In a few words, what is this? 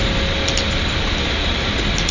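computer mouse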